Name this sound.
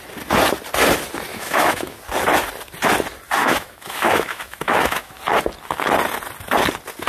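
footsteps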